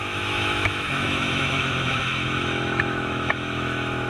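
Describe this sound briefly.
Small quad (ATV) engine running under way, heard close up from the rider's helmet.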